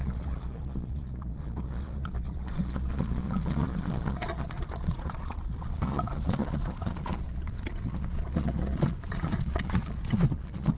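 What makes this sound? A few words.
pouring catch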